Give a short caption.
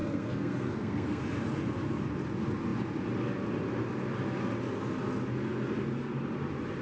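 A field of sport modified dirt-track race cars running laps, their engines a continuous loud drone that swells now and then as cars pass.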